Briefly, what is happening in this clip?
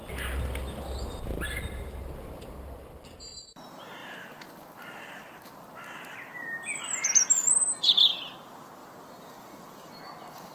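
Garden birds calling: a few harsh repeated calls.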